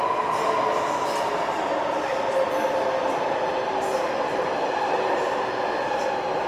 Sanchong District, New Taipei City - MRT Luzhou-Orange Line
Riding the MRT Luzhou/Orange Line (Sanhe Jr. High School Station to Minquan W. Road Station). Stereo mics (Audiotalaia-Primo ECM 172), recorded via Olympus LS-10.
New Taipei City, Taiwan, 30 November 2019